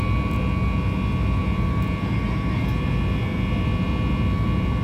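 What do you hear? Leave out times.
Cabin noise inside a Boeing 737 MAX 8-200 in its climb after takeoff: the steady rumble of its CFM LEAP-1B turbofan engines, with steady whining tones from the fans above it.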